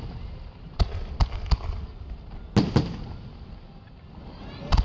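Aerial firework shells bursting: sharp booms in quick clusters, three about a second in, two near the middle and two more near the end.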